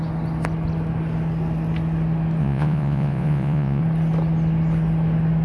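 A steady low hum throughout, with a few soft, irregular steps on gravel.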